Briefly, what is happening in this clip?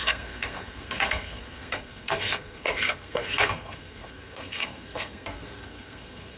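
A metal spoon stirring diced tomatoes, garlic and onion in a square copper-coloured frying pan, scraping and clicking irregularly against the pan, over the faint steady sizzle of the vegetables frying in oil.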